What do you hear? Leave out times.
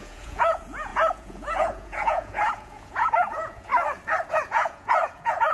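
Welsh Corgis barking.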